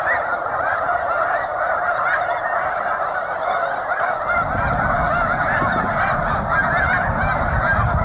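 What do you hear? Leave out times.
Dense, continuous chorus of a large flock of snow geese honking and calling together.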